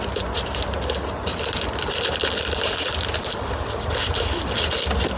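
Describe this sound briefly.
Parcel packaging being torn and crinkled open by hand, in irregular crackles and rustles.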